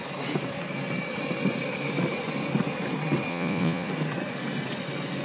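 Children's battery-powered ride-on toy car driving along: a steady small electric-motor whine with its plastic wheels rolling over paving slabs.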